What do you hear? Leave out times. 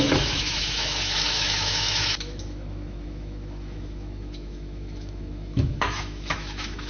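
Chef's knife slicing carrot into rounds on a bamboo cutting board.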